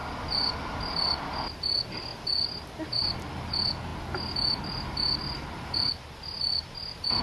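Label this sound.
cricket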